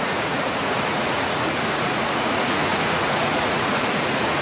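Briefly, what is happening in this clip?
Steady heavy rain pouring onto trees and foliage, a continuous loud hiss.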